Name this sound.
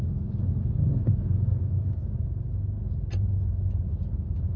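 car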